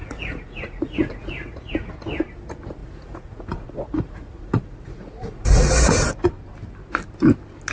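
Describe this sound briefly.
Close-up mouth sounds of a person eating with their hands: quiet chewing, with small wet clicks and smacks.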